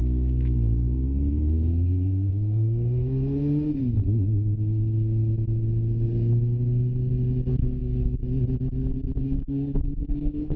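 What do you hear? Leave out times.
Kawasaki ZRX400's inline-four engine running under way.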